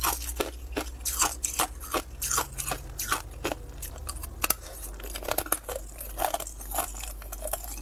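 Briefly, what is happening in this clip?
Ice cubes crunched and chewed between the teeth in rapid, dense crackles, mixed with ice scraping and clinking as cubes are pried out of a plastic ice tray.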